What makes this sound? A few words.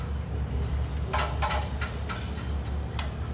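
knocks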